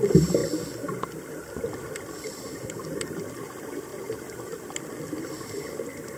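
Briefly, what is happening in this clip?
Underwater ambience picked up by a camera in its housing.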